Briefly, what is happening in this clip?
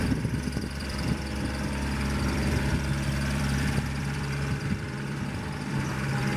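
Kubota KX040 mini excavator's diesel engine running while the machine works its hydraulics and slews.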